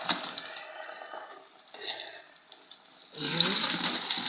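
A pan of bubbling orange sauce sizzling as pieces of battered fried chicken are dropped into it, with scattered clicks. It starts suddenly and grows louder about three and a half seconds in.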